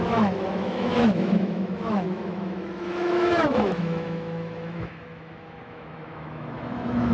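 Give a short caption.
Endurance race cars, among them a Peugeot 9X8 hypercar with its 2.6-litre twin-turbo V6, passing at speed one after another. Each engine's pitch falls as the car goes by, with several passes and a short lull between two of them.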